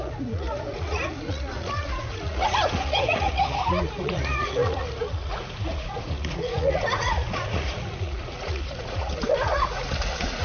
Bestensee, Pätzer Hintersee, lake ambience with kids at the bathing place
(Sony PCM D50, Primo EM172)